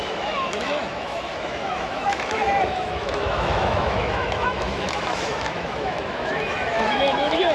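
Ice hockey arena crowd: a steady hubbub of spectators talking around the seats, with a few sharp clicks from sticks and puck in the play on the ice.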